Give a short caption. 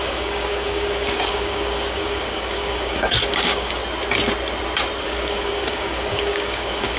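Scattered sharp clicks and taps of small plastic and metal parts being handled and snapped into place on a server motherboard as the empty processor sockets are closed up.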